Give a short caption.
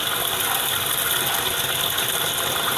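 Water pouring from the inlet of a Sanyo top-loading washing machine into its empty drum as the machine fills.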